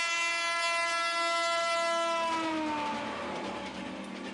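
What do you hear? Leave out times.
Locomotive horn on an electric passenger train.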